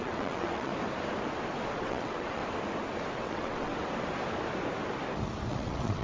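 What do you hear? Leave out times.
Rushing muddy floodwater: a fast torrent surging past a railing, heard as a dense, steady roar of water.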